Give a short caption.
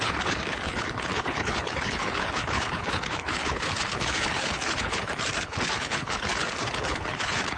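Wind buffeting the microphone of a camera filmed from a moving vehicle, mixed with road noise: a loud, uneven rushing.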